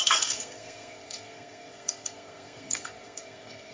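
A spoon clinking against a small container as salt is added to water heating in a wok: a quick cluster of clinks, then a few single taps. A steady low hum runs underneath.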